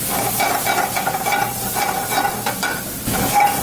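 Andouille sausage and green onion bottoms sizzling in clarified butter in a pan, stirred with a utensil that clicks and scrapes against the pan. A steady whining tone runs through most of it, breaking off briefly near the end.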